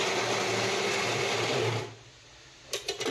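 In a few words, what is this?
mixer grinder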